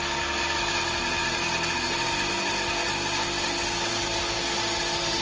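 Bandsaw running steadily with a constant hum, its blade cutting the top curve of a maple guitar neck's headstock.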